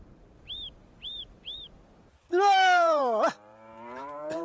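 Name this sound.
cow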